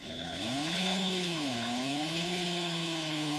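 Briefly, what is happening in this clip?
Chainsaw revving briefly early on.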